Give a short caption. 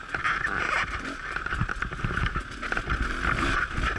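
Dirt bike engine running under changing throttle while ridden over rough singletrack, with frequent knocks and rattles from the bumps.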